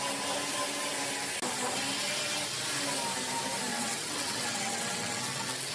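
Steady, even background hiss with faint wavering tones over it and no distinct knocks or strikes.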